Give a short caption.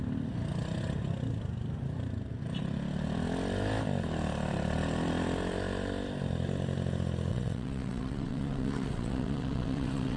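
Small Honda Win motorcycle engines riding off in a group, heard from the rider's own bike, with the engine note rising and falling as the throttle opens and closes.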